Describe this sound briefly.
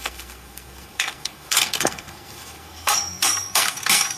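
Hammer blows on an aluminium amplifier heatsink, knocking the circuit board loose. A few light clicks and knocks come first.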